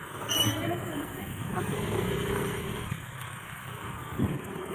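A motor vehicle passing on the road, a steady engine hum with road noise, with a brief voice about half a second in.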